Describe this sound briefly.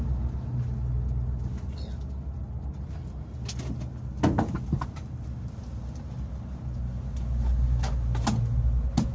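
A few knocks and clatters as the foil heat-insulating cover is fitted back over a Mitsubishi L300's under-seat engine compartment.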